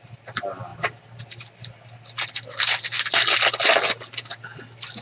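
A clear plastic trading-card pack wrapper crinkling and tearing as it is opened by hand, loudest in a few sharp crackling bursts about two and a half to three and a half seconds in, with light clicks of cards being handled around it.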